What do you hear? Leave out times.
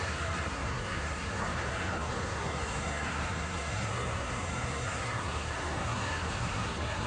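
Electric hair clippers running steadily as they shave a man's head down to the scalp.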